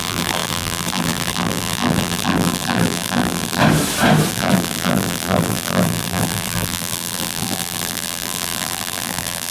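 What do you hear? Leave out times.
Steam tank locomotive No. 85 working slowly.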